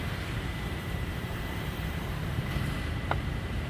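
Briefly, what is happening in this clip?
Steady low rumble of street background noise, like passing traffic, with a thin steady high whine and a few scattered faint clicks.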